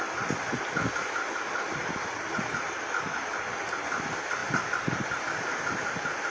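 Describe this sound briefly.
Steady background noise with irregular soft low thumps and a faint, broken high whine.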